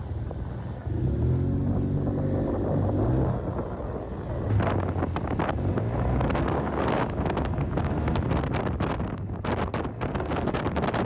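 Yamaha TMAX 530 scooter's parallel-twin engine running at low road speed, a steady low engine note for the first few seconds. From about five seconds in, wind buffets the microphone in rough gusts over the engine as the scooter rides along.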